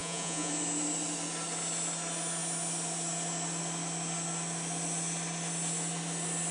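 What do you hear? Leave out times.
CNC router spindle running steadily while its bit carves a foam block.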